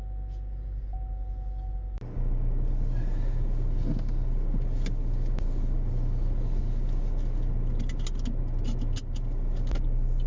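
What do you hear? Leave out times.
A car door shuts with a sharp knock amid small clicks and rattles of keys.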